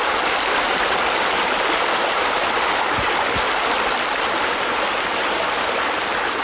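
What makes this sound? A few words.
running water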